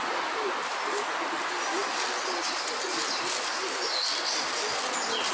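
A plastic bag crinkling and rustling as it is handled, in repeated bursts from about two and a half seconds in. Behind it is a steady outdoor hiss with birds calling: a low call repeated a few times a second and a few short high chirps.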